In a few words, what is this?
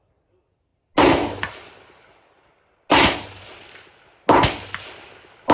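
rifle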